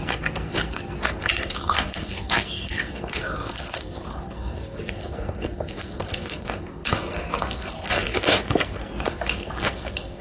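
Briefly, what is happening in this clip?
Close-miked eating sounds of a person eating rice mixed with mashed potato by hand: chewing and biting with many sharp clicks and small crunches, and the hand working the food on the plate.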